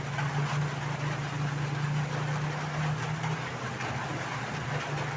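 Steady low hum with an even hiss behind it, with no distinct clicks or knocks; the hum thins a little near the middle.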